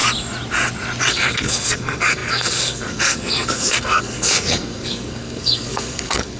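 Dogue de Bordeaux puppy huffing and snuffling in short, irregular breaths, a few a second, as it plays in the grass mouthing a hand. Two sharp clicks come through, about one and a half seconds in and near the end.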